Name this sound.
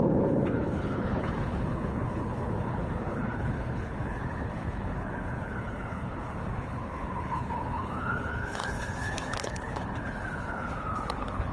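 siren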